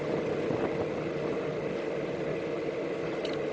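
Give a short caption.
Mercury Black Max 175 hp V6 two-stroke outboard driving the boat under way, with water rushing along the hull.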